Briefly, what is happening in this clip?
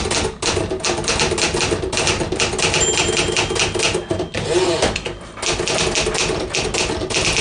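A 1956 Remington Quiet-Riter manual portable typewriter being typed on at a fast, steady pace: a dense run of sharp key and typebar clacks, broken by a few short pauses.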